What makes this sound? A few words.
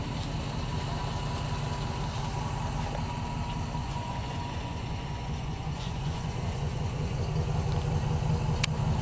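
truck engine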